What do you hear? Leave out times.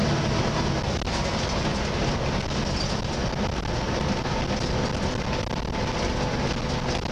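Volvo B7TL double-decker bus on the move, heard from the upper deck: its diesel engine and driveline run with several pitched whines that slide up and down as the speed changes, over a loud, steady whoosh from the engine cooling fan, the "mad hoover" sound.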